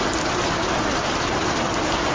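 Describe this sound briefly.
Steady rain falling, an even hiss with many scattered sharp drop ticks, unchanging throughout.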